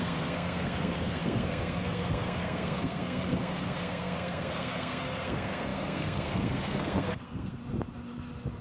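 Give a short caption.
Claas Jaguar 950 forage harvester chopping maize, its engine and cutterhead running steadily with a high whine over dense machine noise.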